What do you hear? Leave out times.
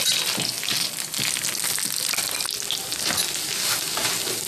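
Semolina sizzling as it is poured into hot desi ghee in a frying pan and stirred, with the wooden spatula scraping and clicking against the pan.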